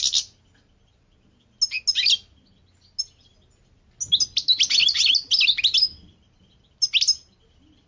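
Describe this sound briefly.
European goldfinch of the parva race singing.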